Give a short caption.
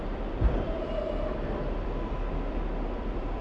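R188 subway train standing in an underground station with its doors open, its equipment giving a steady hum and hiss.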